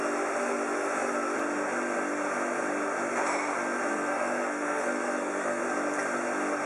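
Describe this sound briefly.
Sausage vacuum filler running, a steady motor hum that pulses evenly as it pushes meat into the casings.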